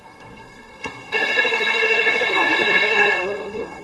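A telephone ringing: one ring about two seconds long, starting a little over a second in.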